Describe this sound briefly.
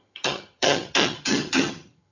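Hammer blows on a steel punch, metal on metal with a short ring, knocking the drilled-out rivet through a brass padlock held in a bench vise. A few spaced strikes.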